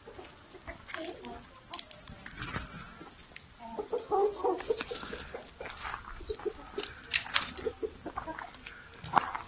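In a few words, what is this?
chicken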